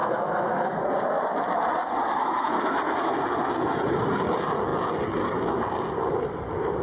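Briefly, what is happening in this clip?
Loud, steady noise of a SAAB J35J Draken's RM6C afterburning turbojet, a licence-built Rolls-Royce Avon, in flight overhead, its tone shifting slowly as the jet turns.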